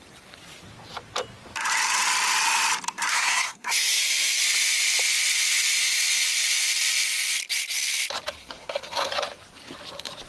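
Electric sewing machine running as it stitches a leather sheath. It runs for about two seconds, stops briefly, then runs steadily for about four more seconds and stops, followed by a few light clicks.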